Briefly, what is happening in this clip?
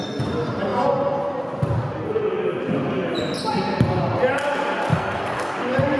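Volleyball being played in a large echoing gymnasium: several sharp hits of the ball, over steady chatter and calls from the players.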